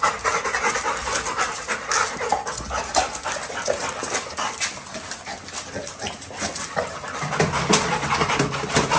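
Yellow Labrador retrievers panting rapidly, worked up while courting before a mating, with claws clicking on the paving. A low steady hum comes in about seven seconds in.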